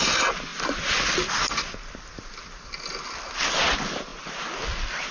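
Rustling of a padded jacket and fleece gloves as a spinning rod and reel are handled, with one sharp click about one and a half seconds in and a second rustle near the end.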